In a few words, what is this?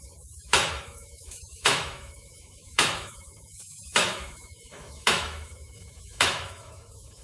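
tube roller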